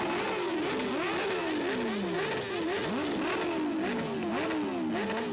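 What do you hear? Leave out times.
Several litre-class superbikes (Kawasaki ZX-10R, Yamaha R1, BMW S1000RR, Aprilia RSV4, Honda CBR1000RR and Suzuki GSX-R1000s) revving together, their engine notes repeatedly climbing and dropping in overlapping blips.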